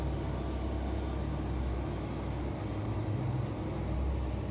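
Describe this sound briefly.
Heavy motor-vehicle engine and road rumble running steadily, with a deep low drone that swells and eases now and then.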